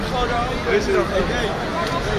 A walk through the city (part 6 - nightlife) - The Hague Nightlife
A walk through the city center on Saturday evening. (Mainly recorded on Plein). Binaural recording.
The Hague, Netherlands, 21 May 2011, 23:03